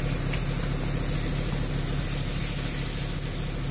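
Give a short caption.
Tenderloin steak grilling in the pan: an even, steady hiss over a low hum.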